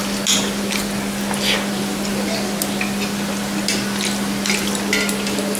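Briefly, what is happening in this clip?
Fingers mixing rice with curry on a steel plate, with wet squishing and scattered sharp clicks of fingers against the plate, and chewing. A steady low hum runs underneath.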